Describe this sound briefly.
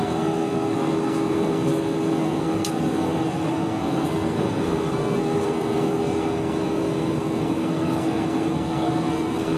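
Steady cabin noise of an Airbus A320-232 in the climb, heard from a seat beside the wing: the even roar of its IAE V2500 turbofan engines and airflow.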